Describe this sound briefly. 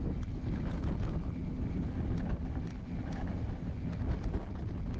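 Mountain bike rolling over a rough dirt and gravel trail: the knobby front tyre crunching over stones and the bike rattling in a continuous, dense clatter of quick irregular knocks.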